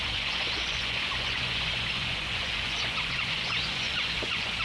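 Outdoor ambience of many small birds chirping in quick short notes over a steady rushing hiss.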